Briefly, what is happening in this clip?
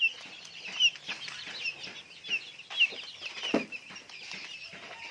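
Chickens clucking and chicks peeping steadily while they peck at feed.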